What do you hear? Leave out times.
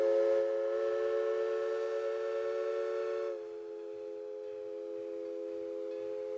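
Hancock short-bell three-chime steam whistle on East Broad Top No. 16 sounding a steady chime chord over a hiss of steam.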